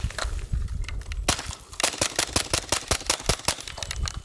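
Semi-automatic Kriss Vector in .45 ACP firing through a Rugged Obsidian 45 suppressor. There is a shot right at the start and another about one and a half seconds in, then a quick string of about ten shots at roughly six a second.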